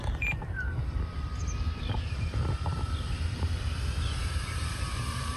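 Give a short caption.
Electric RC floatplane's motor and propeller whine, dropping steadily in pitch as it throttles back and comes in to land.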